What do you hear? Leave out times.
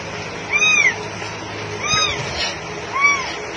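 A kitten mewing over and over.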